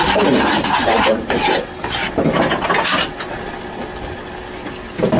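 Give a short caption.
Metal spoon stirring and scraping the bottom of a small saucepan in quick strokes.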